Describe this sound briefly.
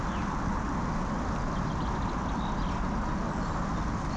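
Steady outdoor background of low rumble and hiss, with faint, scattered bird chirps.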